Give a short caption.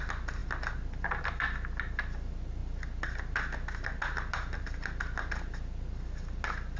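A deck of oracle cards being shuffled by hand: runs of quick card flicks and clicks in three spells with short pauses between.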